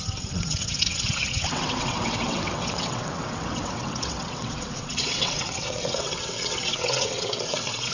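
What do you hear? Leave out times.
Water running from an outdoor standpipe tap into an aluminium cooking pot and splashing onto concrete as the pot is rinsed, the sound changing as the pot fills and is swirled.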